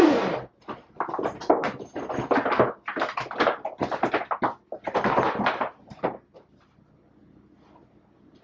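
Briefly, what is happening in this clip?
Handling noise as a plastic tray is pulled from a drying rack.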